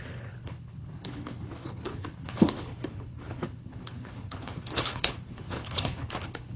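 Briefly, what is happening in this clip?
Hands handling a small paper leaflet and cardboard-and-plastic packaging: scattered light taps and clicks.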